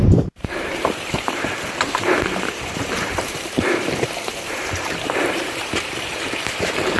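Footsteps crossing a rocky boulder field, with stones clicking and knocking under foot at an irregular pace, over a steady faint hiss.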